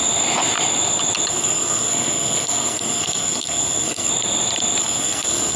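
Light, irregular crackles and ticks of footsteps through dry grass and leaves, over a steady hiss and a high, steady whine.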